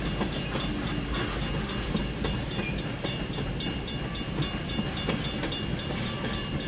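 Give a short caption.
Freight train of tank cars rolling past at a grade crossing: a steady rumble of steel wheels on rail with a clickety-clack of the trucks over the rail joints, and brief squeaks now and then.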